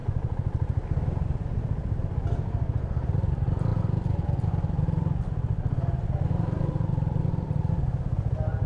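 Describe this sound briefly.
Motorcycle engine on an open, unmuffled exhaust pipe running at low speed, a loud steady low rumble.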